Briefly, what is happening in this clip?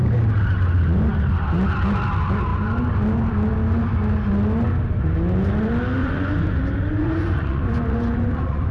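BMW M3 Compact rally car's engine revving hard, its pitch climbing and dropping again and again as the driver works the throttle and gears, with tyres skidding and squealing on the tarmac.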